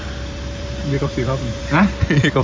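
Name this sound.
sunroof motor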